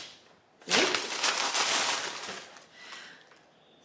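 Paper packaging rustling as a box is unpacked and a printed card is pulled out: a sharp crackle about a second in that fades off over the next two seconds.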